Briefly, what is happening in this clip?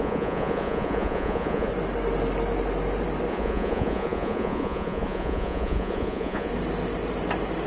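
Backhoe loader's diesel engine running steadily while the rear backhoe digs soil, its note wavering a little with the work, with a few sharp knocks.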